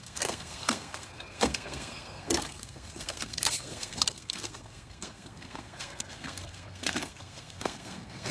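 Footsteps on gravel: a string of separate, irregular crunches and clicks.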